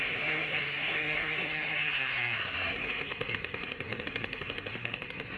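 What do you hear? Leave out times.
Small 26 cc two-stroke engine of a Ryobi brush cutter running. It is throttled up to high revs and held there, drops briefly and revs up again.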